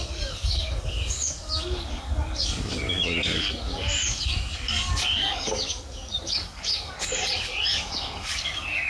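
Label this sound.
birds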